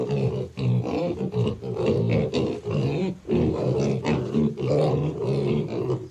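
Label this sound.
piglet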